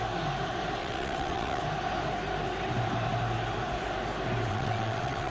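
Stadium crowd noise in an old television broadcast recording: a steady, even wash of many voices.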